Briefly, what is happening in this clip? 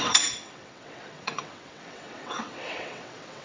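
A few light metallic clinks and ticks as a thin spoon-metal arrowhead is handled and shifted in a steel bench vise.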